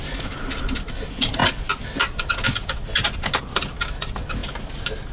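A run of faint, irregular metallic clicks and ticks from pliers working at a spring hose clip on a small rubber coolant pipe, the clip turning as it is gripped.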